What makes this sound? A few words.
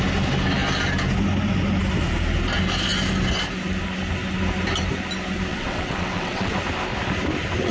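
engine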